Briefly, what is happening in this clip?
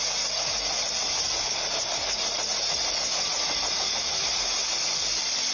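An engine running steadily under a constant hiss with a thin high whine.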